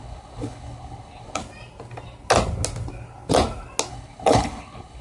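Slime being squeezed and poked with fingers, with a series of sharp little pops and snaps as air pockets burst, about five of them from halfway through, after a few faint ticks.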